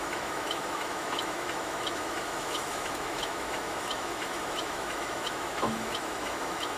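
A car's indicator relay clicking steadily, about three ticks every two seconds, over a steady low cabin noise. There is a sharp double click at the start and a single thump about five and a half seconds in, and all sound stops abruptly about six and a half seconds in.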